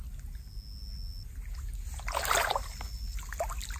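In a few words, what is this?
footsteps in mud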